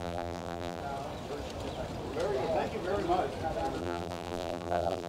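Background voices of nearby people talking, softer than the narrator, heard mostly from about two and a half seconds in, over steady outdoor background noise.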